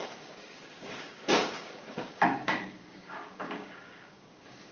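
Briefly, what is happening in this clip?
A few light metallic clinks and knocks as a dial indicator and its stand are handled and set in place on a lathe.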